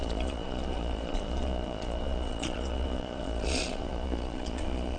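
Fingers peeling a boiled shrimp and picking through seafood, with small shell clicks and a short crackle about four seconds in, over a steady low hum.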